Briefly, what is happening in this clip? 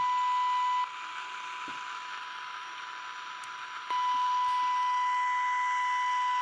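Steady 1 kHz test tone over hiss from a 1967 Zenith Royal 51 transistor radio's speaker. This is the signal generator's 455 kHz AM-modulated test signal coming through the IF stage while the IF transformers are being aligned.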